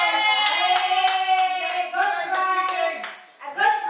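Hand clapping mixed with raised voices drawn out into long cries, loud in a room; the clapping and cries break off briefly near the end.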